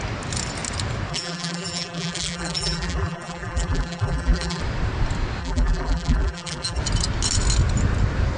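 Metal climbing gear (carabiners and quickdraws on a harness) jangling and clinking in short clusters, one clink ringing on briefly, over a steady low rumble.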